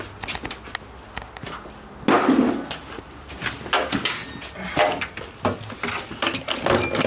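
Metal tools clattering and clinking in a rolling toolbox drawer of sockets and bits as someone rummages through it, with a loud clunk about two seconds in.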